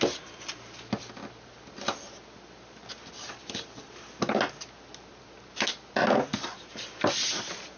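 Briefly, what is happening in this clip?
Double-sided adhesive tape pulled off its roll and laid along the edges of a cardstock piece. Irregular short crackles and taps come through as the paper and tape roll are handled on the table.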